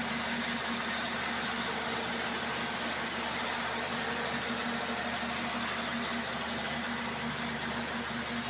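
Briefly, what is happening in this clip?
Perkins 2306 six-cylinder turbodiesel generator engine running steadily at constant speed: a loud, even drone with a strong steady hum and no change in pitch.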